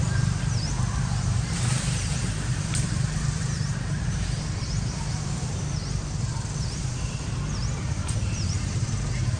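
Outdoor ambience: a steady low hum under a bird repeating a short, high chirp about once a second.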